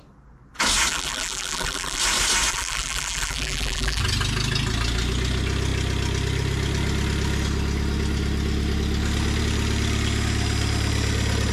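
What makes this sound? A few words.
truck engine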